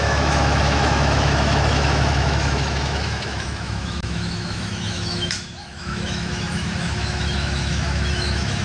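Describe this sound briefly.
A tank's engine running loud as the tracked vehicle drives slowly past.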